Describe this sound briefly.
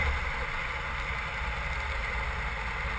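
Sport bike's engine running at low speed.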